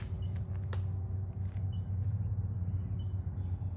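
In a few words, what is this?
golf club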